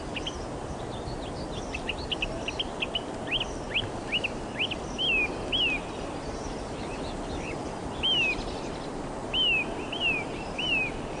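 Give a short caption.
Small birds chirping over a steady outdoor background hiss.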